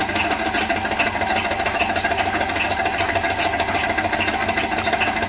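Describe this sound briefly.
Small L-9 thermoacoustic model engine running: its single piston and flywheel make a fast, steady, evenly repeating mechanical sound.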